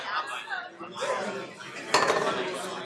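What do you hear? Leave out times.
Crowd chatter: several people talking at once in overlapping conversations.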